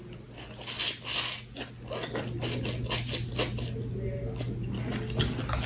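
Pho rice noodles slurped in a brief rush of air right at the start, then soft wet chewing with scattered mouth clicks and smacks.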